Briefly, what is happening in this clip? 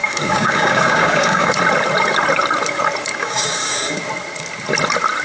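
Scuba breathing heard underwater.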